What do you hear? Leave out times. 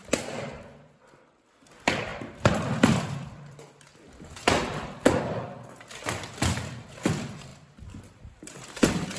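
Padded practice swords striking each other and the fighters' armour in quick clusters of thuds and slaps.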